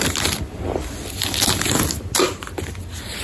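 Clear plastic parts bag crinkling faintly as it is handled, in scattered short crackles, the sharpest about two seconds in.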